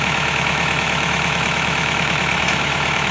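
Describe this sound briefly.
Sonalika tractor's diesel engine running under hydraulic load as the loaded tipping trolley is raised.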